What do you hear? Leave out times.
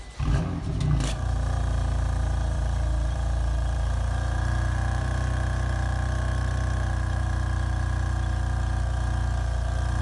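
2019 BMW M4 Coupe's 3.0-litre twin-turbo inline-six starting up through its quad exhaust: a sudden loud catch with a brief rev flare.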